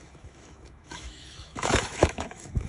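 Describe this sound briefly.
Rummaging and handling noises: things on a truck floor mat being moved about.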